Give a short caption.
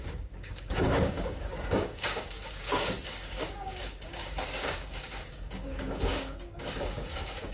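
Indoor household background: faint voices and scattered knocks and clatter.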